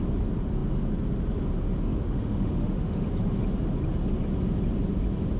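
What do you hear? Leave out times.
Steady road and engine noise inside a car cruising on an interstate highway: an even low rumble that keeps the same level throughout.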